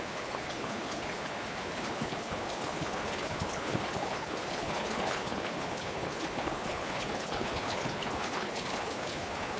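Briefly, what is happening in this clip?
Heavy rain pouring steadily onto flat rooftops and a terrace, a dense, even hiss of drops splashing on hard surfaces.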